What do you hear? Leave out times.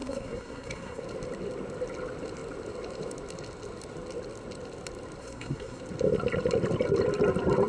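Scuba regulator breathing heard underwater.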